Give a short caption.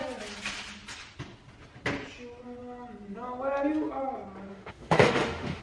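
A woman's voice without clear words, and kitchen handling noise as groceries are put into a refrigerator.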